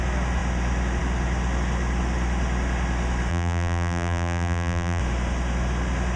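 Fire engine's engine idling: a steady low hum that does not change.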